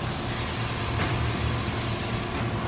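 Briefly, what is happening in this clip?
Richpeace single-head quilting machines running together, a steady low mechanical hum with a few light clicks and knocks scattered through it.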